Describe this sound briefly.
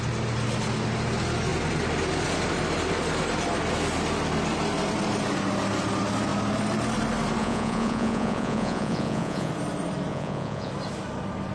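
Hidromek backhoe loader's diesel engine running as the machine drives close past.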